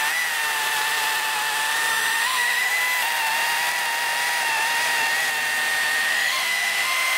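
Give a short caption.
Husqvarna T535i battery chainsaw with an Oregon Advance Cut chain cutting through a log, a steady high whine that wavers slightly in pitch as the chain works in the wood.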